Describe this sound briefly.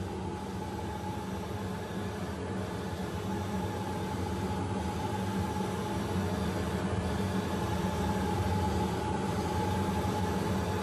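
Okamoto ACC-818NC surface grinder running, its grinding wheel spinning with a steady whine while the table traverses under it and the wheel is fed down very slowly toward the work.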